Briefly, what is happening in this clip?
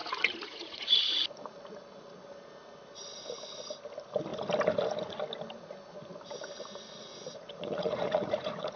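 Scuba diver breathing through a regulator underwater.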